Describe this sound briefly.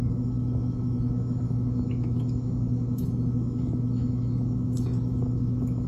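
Room tone: a low, steady hum.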